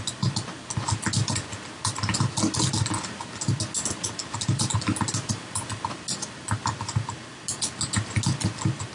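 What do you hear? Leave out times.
Typing on a computer keyboard.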